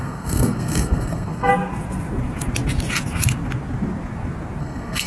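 Soft handling clicks and rustles of pipe-cleaner petals and a hot glue gun being worked, with one sharp click about five seconds in. A brief horn toot sounds in the background about two seconds in.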